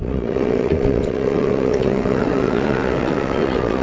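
Motorcycle engine running steadily at road speed, heard from the bike itself with wind rush on the microphone. A faint tone slowly falls in pitch through the second half.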